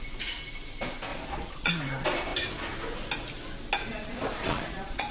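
Dishes and cutlery clattering in a restaurant: a scattered string of short clinks and knocks over a steady room hum.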